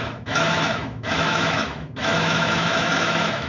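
Electric hand blender running on its mini chopper bowl in short pulses, press-and-release, chopping crumbly flour-and-milk dough into even grains. Four bursts with brief gaps, the last one the longest.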